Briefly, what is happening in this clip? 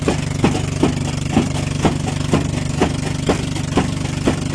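Motorized outrigger boat's engine running steadily.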